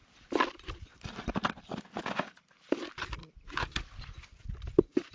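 Damp rammed-earth mix scooped out of a plastic bucket and dropped into a small plywood form, then a 2x4 ramming it down in quick repeated thuds during the second half.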